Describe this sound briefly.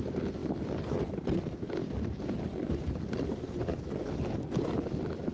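Dog sled running over a snow trail: the runners scrape and rumble steadily over the snow, with scattered knocks as the sled jolts over bumps, and wind buffeting the microphone.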